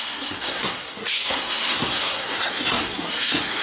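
Two grapplers scuffling on mats in a jiu-jitsu roll: irregular rubbing, shuffling and light knocks, with a short sharp hiss about a second in.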